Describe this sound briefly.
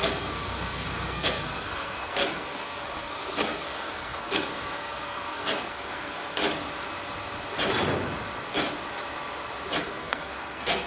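Steam locomotive standing in steam.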